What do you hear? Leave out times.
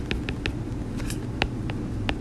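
Stylus tip tapping and clicking on an iPad's glass screen while handwriting.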